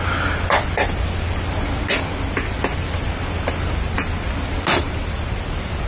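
Sharp clicks and taps on a laptop keyboard, about a dozen at uneven intervals. The loudest come a little after one and a half seconds in and about four and a half seconds in.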